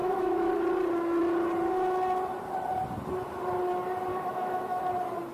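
Loud, drawn-out horn-like drone: several tones held together and wavering, easing off for a moment about halfway and then coming back. It is one of the unexplained 'strange sky sounds' that residents reported hearing outdoors.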